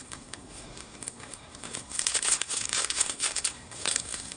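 Small plastic zip-top bag crinkling as it is squeezed and kneaded by hand to mix the dry pigment powder and gum arabic inside. Lighter at first, then dense crinkling from about halfway through.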